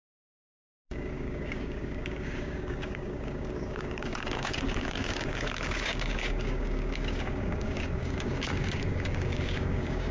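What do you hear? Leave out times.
Mercedes-Benz Citaro city bus engine running with a steady low hum.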